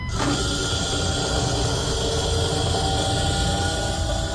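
Small electric motor of an automatic chicken coop door running steadily with a whirring hum for about four and a half seconds as it drives the slatted door closed.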